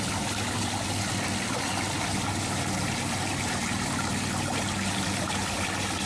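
Water trickling and splashing steadily down a small rock cascade into a shallow pond.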